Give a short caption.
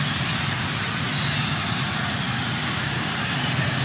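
Steady outdoor background noise: a low rumble with a thin, steady high whine above it.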